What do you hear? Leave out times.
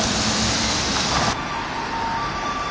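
Busy city street traffic.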